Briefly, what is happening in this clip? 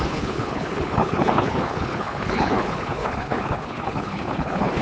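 Motor scooter riding along a busy road: a steady mix of engine and road noise, with wind on the microphone.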